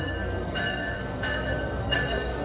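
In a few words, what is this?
train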